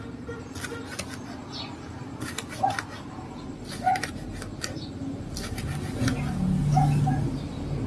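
Kitchen knife slicing a red pepper into strips on a plastic cutting board: a series of irregular short cuts and taps of the blade against the board.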